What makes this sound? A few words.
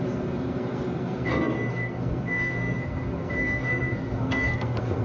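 microwave oven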